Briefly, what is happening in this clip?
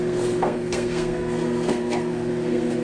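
Beagles chewing and tearing at an empty cardboard food box, with irregular crunching and crackling of the cardboard, over a steady low hum.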